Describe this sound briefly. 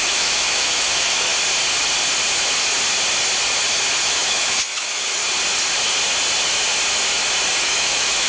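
Aircraft engines heard from inside the cockpit in flight: a loud, steady roar with a faint high whine.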